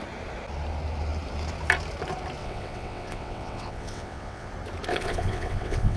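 Quail eggs placed by hand into water in a cooking pot: a sharp click about one and a half seconds in, then small splashes and knocks of eggs in the water, busier near the end.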